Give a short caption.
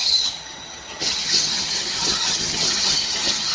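VEX robot's electric drive and arm motors whirring as it drives across the table and moves its arm.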